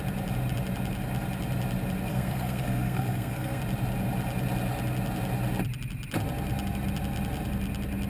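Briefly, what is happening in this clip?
Polaris RZR XP's engine idling steadily.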